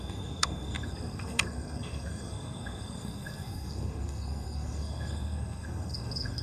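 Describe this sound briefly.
Night insects calling in tropical forest.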